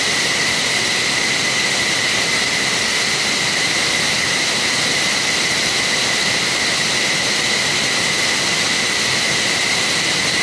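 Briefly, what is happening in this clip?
F-15SG fighter jet turbine noise during ground start-up: a steady high-pitched whine over a loud rushing hiss, unchanging throughout.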